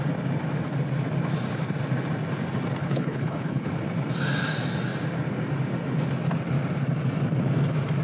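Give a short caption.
Steady low road and engine drone of a car driving, heard from inside the cabin.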